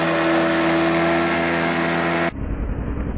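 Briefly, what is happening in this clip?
Enduro motorcycle engine running at steady throttle on the move.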